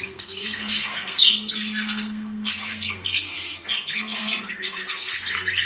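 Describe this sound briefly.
Pet budgerigars and cockatiels chattering and squawking without let-up.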